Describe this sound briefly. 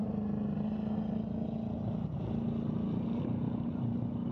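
Off-road autocross buggy engines running hard on a dirt track.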